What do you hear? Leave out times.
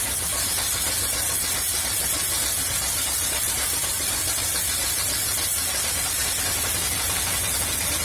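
1974 Condor II motorhome engine idling steadily with its air cleaner off, heard close up in the open engine bay, with a steady hiss over the top.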